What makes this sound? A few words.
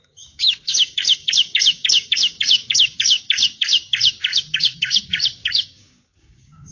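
prinia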